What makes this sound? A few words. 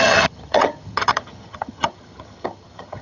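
cordless drill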